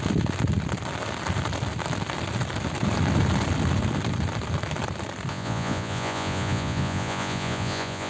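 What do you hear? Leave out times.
Steady rain pattering on a flooded rice paddy, with several bouts of low sloshing as legs wade through the shallow water.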